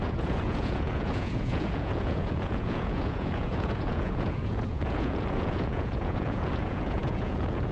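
Loud, steady rushing rumble of a double-stack container freight train passing at speed on the adjacent track, heard from an open door of a moving train, with wind buffeting the microphone.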